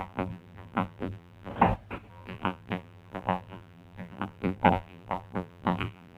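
Tap shoes striking a tiled floor in hoofing tap-dance rhythms: an uneven run of sharp clicks, several a second, with a few heavier accented strikes. They stop about six seconds in.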